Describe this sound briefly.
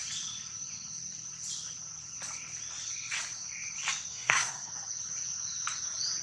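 Insects droning steadily at one high pitch, with scattered faint clicks.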